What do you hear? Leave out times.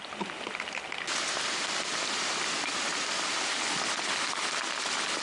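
Hot oil in a cast-iron camp oven sizzling and crackling as potato chips deep-fry. It is a dense, steady hiss full of fine crackles that changes abruptly a few times.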